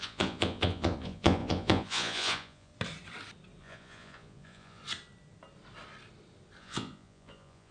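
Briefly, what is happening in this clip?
Plastic spreader scraping and smearing filler putty mixed with hardener.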